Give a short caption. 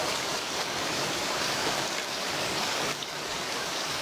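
Heavy thunderstorm downpour: a dense, steady hiss of rain falling on leaves and the ground, with low rumbles of thunder now and then.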